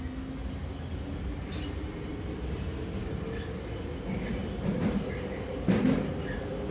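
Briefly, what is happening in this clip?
81-717.5M metro train pulling out of a station and running into the tunnel.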